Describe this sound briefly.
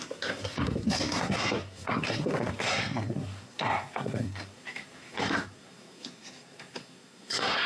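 Irregular scraping, rubbing and clicking of plastic as a screwdriver pries at the seams of a Roborock S50 robot vacuum's plastic housing.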